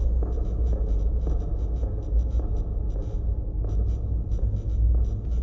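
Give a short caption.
Irregular faint scratching and scraping over a steady low rumble.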